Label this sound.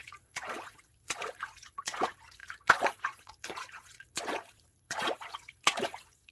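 footsteps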